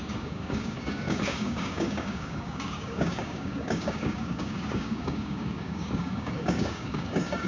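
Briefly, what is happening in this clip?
A train of passenger coaches rolling steadily past close by, the wheels clacking over the rail joints in many quick, irregular knocks over a continuous rumble.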